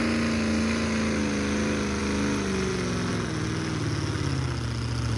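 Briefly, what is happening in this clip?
Farm pulling tractor's engine running hard at full throttle while dragging a weight-transfer sled. Its pitch dips early, holds steady for most of the pull.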